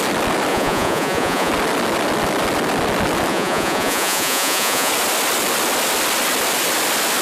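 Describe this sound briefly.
Oryx helicopter in flight, heard from its open door: loud, steady noise of the turbine engines and rotor mixed with rushing air over the microphone.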